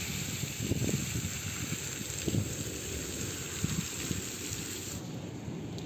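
Heavy rain, with a stream of runoff pouring off a roof edge and splashing onto wet paving, coming in low, uneven surges. About five seconds in it changes to lighter, steadier rain.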